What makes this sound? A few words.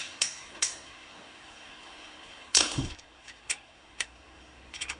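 hand tools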